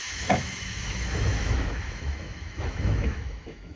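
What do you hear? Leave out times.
A burst of compressed-air hiss from an Iyotetsu 3000 series electric train standing at a station platform.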